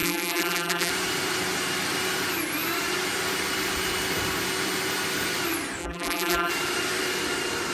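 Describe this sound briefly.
Electric drill spinning a drum-type spring-cable drain cleaner that is feeding its cable into a blocked kitchen sink drain. The motor whines steadily and sags in pitch now and then. It stops and restarts several times.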